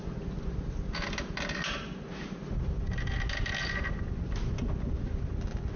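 Two short runs of metallic clicking and clinking from hand tools working the alternator's mounting bolts, the second with a brief metallic ring.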